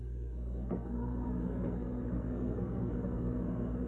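A steady low hum with a faint hiss, and one short click about a second in.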